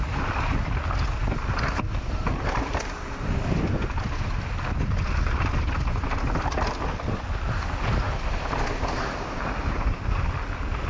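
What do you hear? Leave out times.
Heavy wind buffeting on the microphone over a low rumble, as from riding a mountain bike downhill at speed.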